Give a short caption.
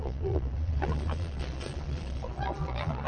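Chickens clucking and calling in several bursts.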